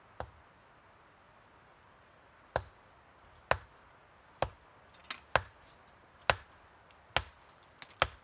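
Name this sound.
hammer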